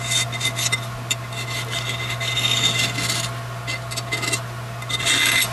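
Rubbing and scraping on paper towel sheets: a run of short, scratchy strokes, with a longer, louder one near the end.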